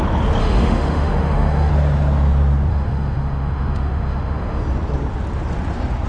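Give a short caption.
Road traffic.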